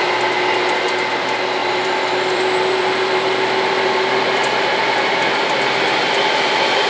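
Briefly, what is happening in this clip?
JR Shikoku 2000-series diesel express railcar running through a tunnel, heard from inside the front car: a steady mix of engine and wheel-on-rail noise with a few steady whining tones.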